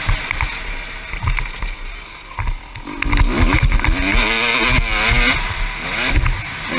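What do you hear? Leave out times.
1996 Honda CR250's two-stroke single-cylinder engine revving up and falling back again and again as the bike is ridden hard around a motocross track, with wind rushing over the microphone and scattered knocks from the rough ground.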